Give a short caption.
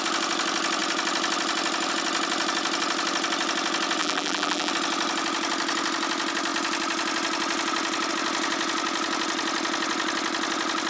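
Single-cylinder water-cooled horizontal diesel engine of a walking tractor, running steadily at a constant speed.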